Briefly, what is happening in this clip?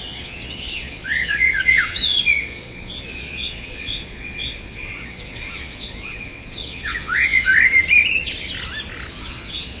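A chorus of songbirds singing and calling at once.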